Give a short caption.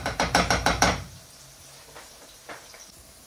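Cubed aubergine frying in oil, a faint steady sizzle.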